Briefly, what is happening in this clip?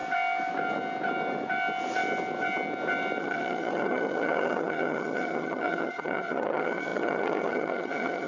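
Keisei 3000 series electric train running slowly into the platform.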